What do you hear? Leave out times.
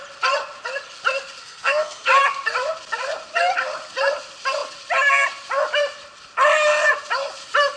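Several hunting beagles baying and yelping in a rapid, overlapping chorus, the pack giving tongue as it runs a rabbit trail.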